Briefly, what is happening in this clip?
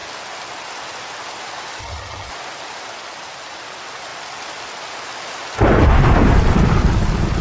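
Steady rain hiss.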